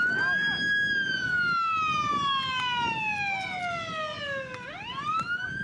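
Emergency vehicle siren in a slow wail: the pitch rises in the first second, falls slowly over about four seconds, then climbs again near the end.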